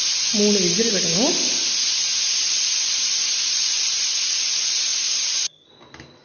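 Stovetop pressure cooker whistling: steam jets out under the weight valve in a loud, steady hiss that cuts off abruptly about five and a half seconds in. The whistle is the sign that the cooker has reached pressure.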